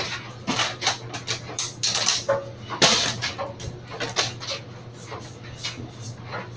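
Plastic water bottle being flipped and landing on its side on a wood-look floor about three seconds in, among a run of short taps and rustles. A steady low hum runs underneath.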